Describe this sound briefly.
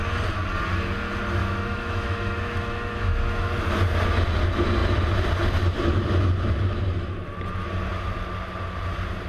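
Snowmobile engine running under load through powder snow, its pitch rising and falling again and again with the throttle, heard from the rider's helmet.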